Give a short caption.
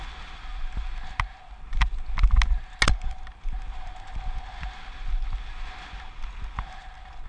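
Mountain bike being ridden fast over a dirt forest trail, heard from a camera on the bike or rider: wind and trail rumble on the microphone, with frequent sharp knocks and rattles as the bike hits bumps.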